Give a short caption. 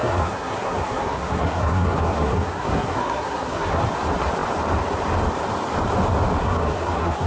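Strong dust-storm wind buffeting the microphone: a steady rushing noise with deep, uneven gusts.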